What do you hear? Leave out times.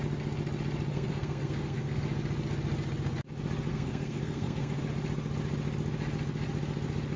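Band sawmill running steadily with a strong hum as its blade saws lengthwise through a log.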